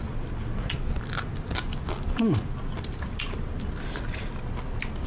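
Close-up eating sounds as food is torn by hand and chewed: scattered crisp clicks and small crunches. Halfway through, a short hum from the eater falls in pitch and is the loudest sound.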